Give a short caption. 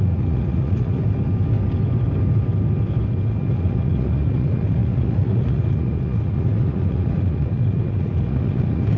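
Jet airliner cabin noise during the climb after take-off: the engines and the rushing air make a steady, deep rumble, with faint steady whining tones above it.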